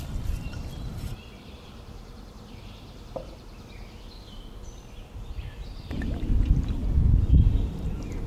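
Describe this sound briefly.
Food-preparation sounds.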